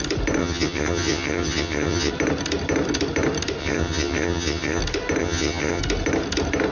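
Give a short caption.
Electric Casagrande liquid limit device running, its cam repeatedly lifting the brass cup and dropping it onto the base: a fast, even series of sharp knocks.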